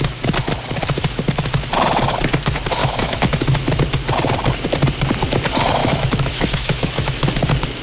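Two horses galloping, their hoofbeats a fast, continuous clatter, with a few short breathy snorts from the horses over it.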